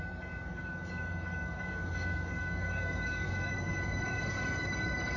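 Stadler FLIRT diesel multiple unit passing close at a grade crossing: a low rumble of wheels and running gear that grows louder, with a steady high-pitched ringing from the crossing bell over it. A faint rising whine comes in during the second half.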